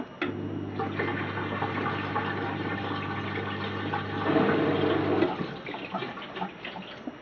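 Bosch dishwasher's drain pump starting with a steady hum and pumping water out with a rushing, gurgling sound. It gets louder near the end as the last water is drawn through, then stops about five seconds in, followed by a few small ticks.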